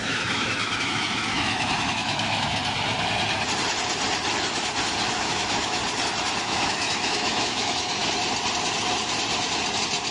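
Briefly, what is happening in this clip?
Railway ballast cleaning machine at work on the track: a steady, dense mechanical clatter and rumble as it digs out the stone ballast.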